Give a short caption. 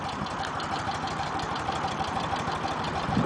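BMW R75/6's air-cooled 745 cc flat-twin boxer engine idling steadily, with an even, fast firing pulse.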